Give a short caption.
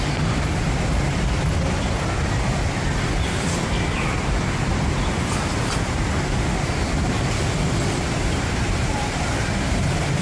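Outdoor city ambience: a steady low rumble of nearby road traffic, with faint voices of passers-by.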